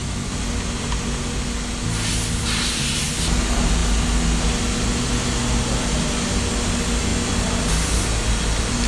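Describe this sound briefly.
Steady hiss and low hum of workshop machinery running, with a few constant low tones underneath.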